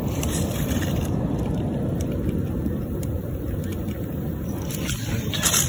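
A steady low rumbling noise with no clear pitch, with brief rustling near the end.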